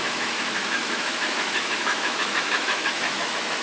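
A Thai Bangkaew dog panting, over a steady hiss of background noise.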